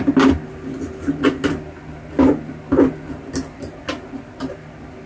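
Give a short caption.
Irregular small clicks and taps of hands handling wiring and plug-in connectors inside an opened amplifier chassis.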